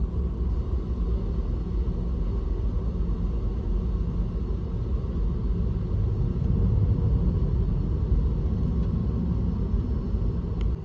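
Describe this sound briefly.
Steady low rumble inside the cabin of a Boeing 717-200 airliner parked after landing.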